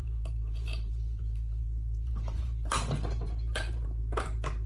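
A few sharp clicks and knocks as the chamber block of a Secoh EL-80-15 septic air pump is worked off by hand, the loudest about three seconds in, over a steady low hum.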